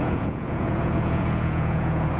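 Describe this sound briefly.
Caterpillar 950G wheel loader's diesel engine running steadily.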